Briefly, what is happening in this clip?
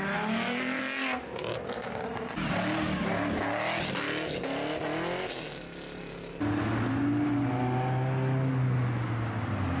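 Performance cars accelerating hard away one after another, engines revving, the pitch rising and falling several times. The sound breaks off and jumps sharply to a different car a few times.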